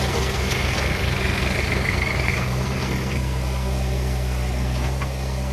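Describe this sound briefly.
Diesel engines of a JCB 3DX backhoe loader and a Swaraj 735 FE tractor running steadily.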